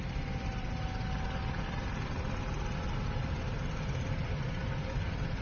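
Distant jet airliner, an Air India Airbus A321, taxiing along the runway: a steady low rumble from its engines at low power, with a faint thin whine over the first couple of seconds.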